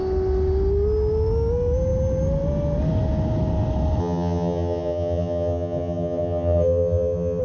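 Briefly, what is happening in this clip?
The 80mm electric ducted fan of an FMS Futura RC jet, heard close up from an onboard camera, spooling up with a rising whine for the takeoff run.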